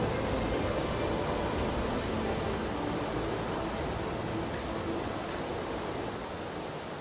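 Fast, muddy floodwater rushing in a wide river channel: a steady, even rush of water that eases off slightly toward the end.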